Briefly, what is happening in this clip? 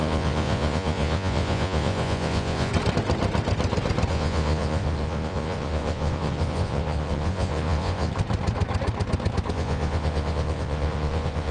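Lanz Bulldog tractors' single-cylinder two-stroke hot-bulb engines pulling ploughs under load, a steady, rapid popping exhaust beat from several tractors running at once.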